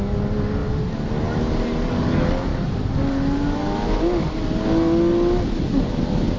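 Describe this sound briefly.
Porsche 911 flat-six engine heard from inside the cabin during an autocross run, its note climbing under acceleration and dropping back again and again as the car works between corners.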